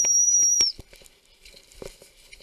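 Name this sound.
dog whistle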